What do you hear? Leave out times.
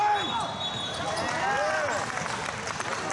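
Youth basketball game sounds in a large gym: a basketball bouncing on the hardwood court amid continual overlapping shouting from players and spectators, with a few brief high-pitched squeaks or calls cutting through.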